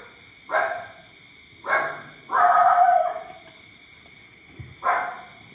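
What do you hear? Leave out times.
A dog barking repeatedly, about ten barks at irregular intervals, some short and some drawn out.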